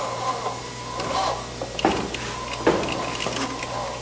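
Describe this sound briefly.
Small electric drive motors of a student-built robot vehicle whining faintly as it creeps forward.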